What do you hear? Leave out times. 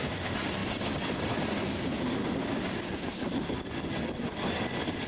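Covered hopper cars of a freight train rolling past at speed: a steady rumble and rattle of steel wheels on rail.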